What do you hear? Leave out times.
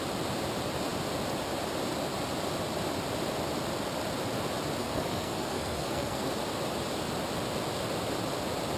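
Steady rush of a fast-flowing river current close to the microphone.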